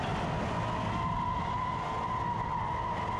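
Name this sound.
drone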